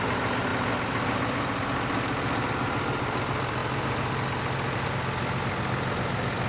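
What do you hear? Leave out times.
Scania 124.420 tipper truck's 12-litre straight-six diesel engine idling steadily.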